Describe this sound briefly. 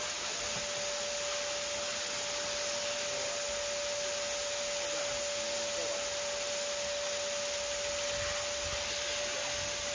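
Vacuum cleaner running steadily with a constant high whine, cleaning a car's interior.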